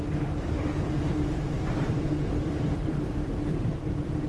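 Running noise of a 1967 St Louis Car Silverliner III electric railcar heard from inside its cab while under way: a steady hum over a low rumble of motors and wheels on rail.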